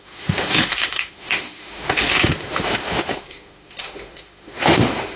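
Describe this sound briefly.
Hands handling parts around an engine block: irregular bursts of rustling, crinkling and scraping.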